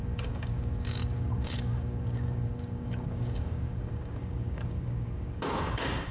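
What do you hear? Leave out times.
Ratchet wrench and spark plug socket clicking as a spark plug is worked loose from the cylinder head.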